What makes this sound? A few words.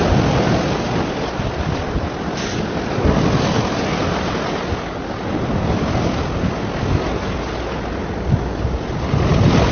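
waves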